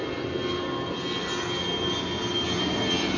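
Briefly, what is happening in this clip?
A steady engine noise with a high whine in it, growing steadily louder throughout.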